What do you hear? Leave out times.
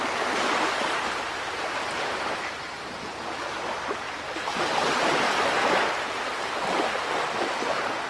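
Ocean surf: waves breaking.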